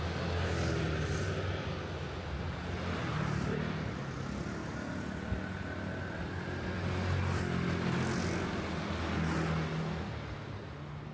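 Street traffic: cars and other motor vehicles passing close by, their engine noise swelling and fading several times, then dying down near the end.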